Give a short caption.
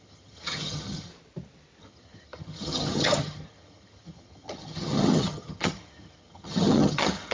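Wooden wall panels of an elevated deer blind being shoved and dragged across its plywood floor.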